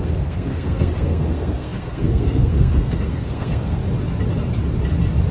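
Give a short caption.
Summer thunderstorm: steady rain falling.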